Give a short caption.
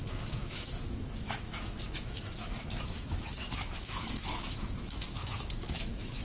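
Two Scottish deerhounds play-fighting on patio paving.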